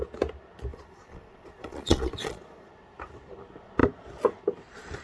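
A cardboard display box with a clear plastic window being handled: scattered taps, knocks and rubbing, the loudest pair a little over one and a half seconds in.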